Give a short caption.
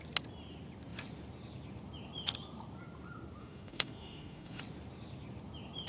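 Steady high-pitched insect chorus.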